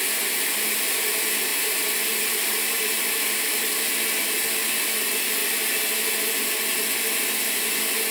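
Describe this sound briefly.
Countertop blender running steadily at one speed, beating eggs while oil is drizzled in through the lid opening.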